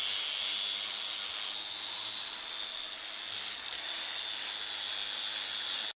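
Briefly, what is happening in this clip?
A high-speed handheld power tool running with a steady high whine in two long stretches.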